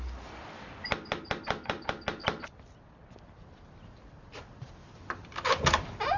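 A quick run of about ten sharp knocks, rapped on a door. A couple of single knocks follow, and a short squeak or creak comes near the end.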